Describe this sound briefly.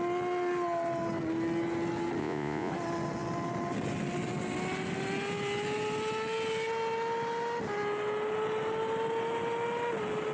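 Yamaha R6 600cc inline-four race bike running hard at high revs, heard onboard with wind rush.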